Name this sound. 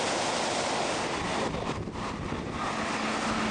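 wind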